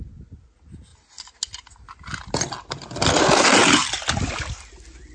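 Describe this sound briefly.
Toy bus sliding down a plastic slide and splashing into a swimming pool.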